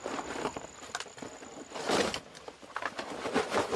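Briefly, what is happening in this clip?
Cardboard box and paper being handled: scattered knocks and scrapes.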